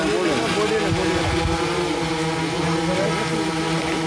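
Quadcopter camera drone hovering: its rotors give a steady hum of several held tones.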